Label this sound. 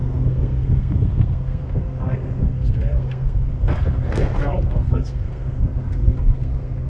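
boat motor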